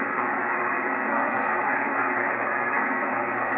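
Steady hiss of band noise from an amateur radio transceiver's speaker, receiving sideband on the 6-meter band between transmissions, with no station clearly heard over it.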